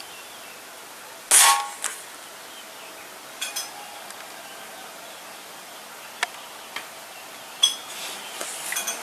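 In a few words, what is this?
air rifle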